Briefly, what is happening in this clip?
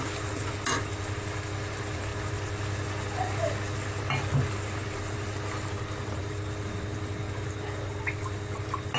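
Metal spatula stirring curry in an aluminium kadai, with scattered sharp clinks of metal against the pan.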